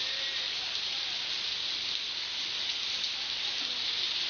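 Heavy rain pouring onto wet paving and a flooded street, a constant hiss.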